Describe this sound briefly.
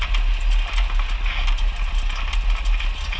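Off-road truck driving along a rough desert gravel track, heard from a camera mounted on the outside: a constant deep wind rumble on the microphone, with crunching and rattling clicks from the tyres and bodywork over the stones.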